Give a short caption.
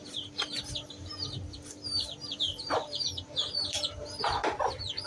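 Wooden pestle pounding overripe bananas in a plastic basin.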